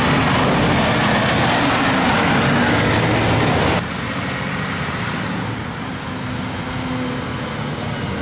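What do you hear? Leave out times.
Peterbilt 320 garbage truck with a Dadee Scorpion automated side-loader body working.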